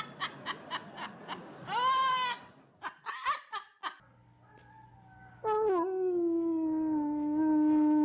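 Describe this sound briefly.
Amazon parrot imitating human laughter.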